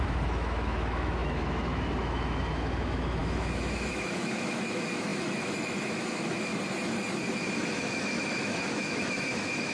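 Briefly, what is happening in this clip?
Steady aircraft engine noise, a dense drone with a high whine.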